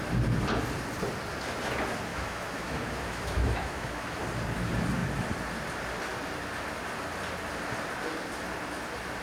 Soundscapes > Nature
Indoor rainy night. 07/16/25 Recorded with Sound Devices 633 and Audiotechnica AT875R (AB Stereo Bar).
indoor, rain, weather